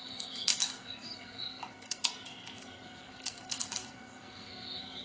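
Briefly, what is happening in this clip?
Birds chirping over a steady high insect-like trill, with a few sharp clicks and crackles from eating crab legs.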